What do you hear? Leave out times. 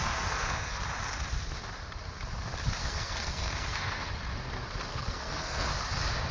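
Wind buffeting the microphone over skis hissing and scraping on groomed snow.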